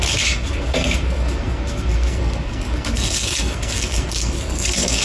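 Wrapping material rustling and crinkling in hands as a small wrapped item is felt and unwrapped, in several short rustles.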